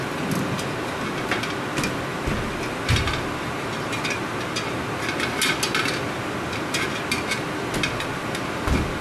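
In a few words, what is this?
fan guard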